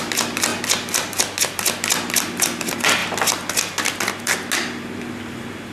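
A deck of tarot cards being shuffled by hand: a quick run of papery clicks, about four or five a second, that stops about five seconds in.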